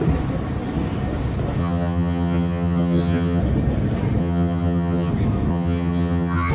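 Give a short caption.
Indistinct voices of other passengers over a steady low rumble inside an enclosed glass observation-wheel capsule.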